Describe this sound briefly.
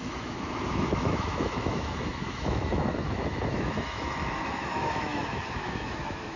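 Heavy earthmoving equipment running steadily: the diesel engine of a bulldozer or dump truck at work moving dirt.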